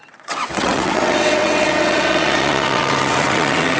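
Toro 3280-D ride-on mower's diesel engine running steadily, its sound starting about half a second in.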